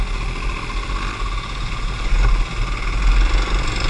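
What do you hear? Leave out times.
Kawasaki KLX 250 trail bike's single-cylinder four-stroke engine running while riding a dirt track, its loudness rising and falling, with a strong uneven low rumble of wind on the microphone.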